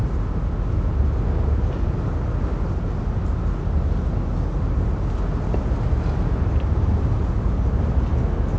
Punto Franco Nord, Trieste, Italy - derelict workshop, night, wind
wind heard within a abandoned workshop bulding at night
10 September 2013